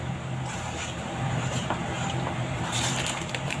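A metal spoon stirring thick cookie dough with chocolate chips in a large bowl, with a few light clicks, over a steady low hum of background noise.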